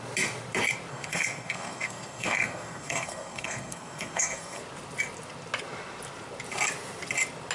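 A metal fork clinking and scraping against a plate as cooked chicken is pulled apart, held with plastic tongs. The clicks come irregularly, in quick clusters with short pauses between.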